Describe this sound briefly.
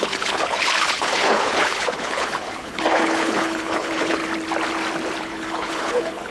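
Shallow water sloshing and splashing around a person wading, with many small irregular splashes and trickles.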